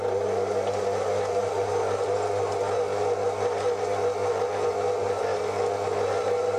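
Planetary Mixmaster stand mixer running steadily, its wire whisk beating drained curdled-milk curds in a steel bowl to whip them smooth into cream cheese. A constant motor hum with no change in speed.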